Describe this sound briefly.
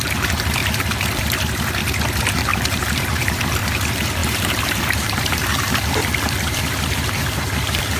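Water and sand poured from a plastic bucket onto a shaking table's riffled deck, with water running steadily over the deck. A steady low rumble sits underneath.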